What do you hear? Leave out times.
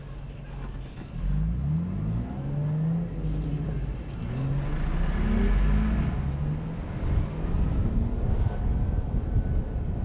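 Toyota Land Cruiser 70-series 4x4 engine driving.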